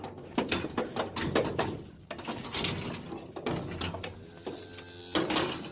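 Metal livestock trailer gate and panels rattling and clanking in a rapid, uneven run of knocks.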